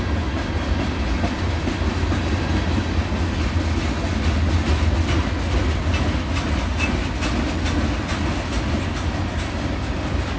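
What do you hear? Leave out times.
Freight train of boxcars, tank cars and covered hoppers rolling past: a steady low rumble with wheels clicking over the rails.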